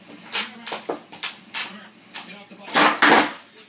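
Skateboard ollie on carpet: a few light knocks of board and feet, then a loud double clack about three seconds in as the tail pops and the wheels land.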